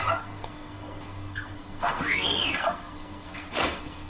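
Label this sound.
squeegee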